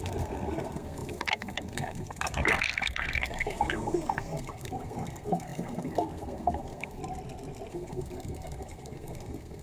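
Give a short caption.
Scuba diver breathing through a regulator underwater.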